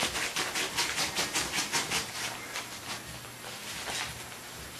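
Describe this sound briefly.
Italian Greyhound digging at a thick duvet to bury a toy.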